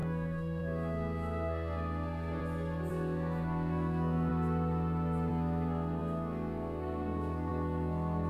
St Josef, Hamm, Germany - outside the church walking in
lingering for a moment outside the church, quiet and birds over the playground across the street, while activities picking up at nearby Victoria square, sounds of the church organ from inside, I walk in through the open doors….